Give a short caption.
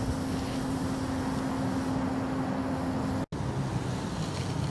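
Steady drone of a running engine mixed with freeway traffic noise.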